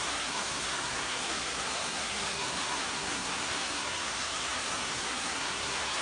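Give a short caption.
Mountain stream running over rocks in small cascades: a steady rush of water.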